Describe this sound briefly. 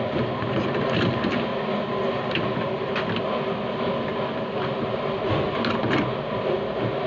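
Scattered clicks and knocks of hand work on a Suzuki Carry's inner door trim and door handle, over a steady droning hum.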